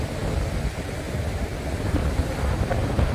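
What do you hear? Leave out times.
Wind gusting on the microphone over a steady wash of sea surf.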